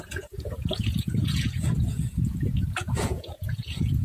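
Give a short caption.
Sea water lapping and splashing around a small boat, with wind rumbling on the microphone in patches. The sound cuts out briefly several times.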